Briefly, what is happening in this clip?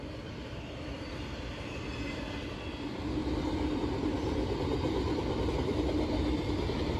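Freight train rolling past.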